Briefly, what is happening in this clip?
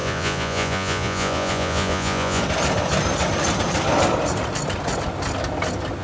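A.B. Farquhar steam traction engine running, its exhaust chuffing in a regular beat.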